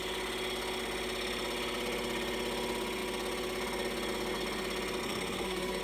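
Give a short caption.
Scroll saw running steadily, its reciprocating blade cutting slowly through a hard maple blank an inch and a half thick.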